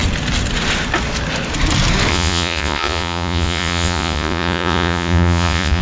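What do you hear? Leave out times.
Mountain bike being ridden from grass onto concrete: a low rumble of tyres and bike with a few sharp clicks and rattles from the frame and parts.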